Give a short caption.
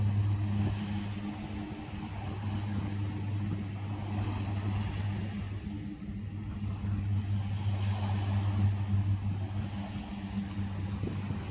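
Seaplane's propeller engines running at takeoff power on its run across the water.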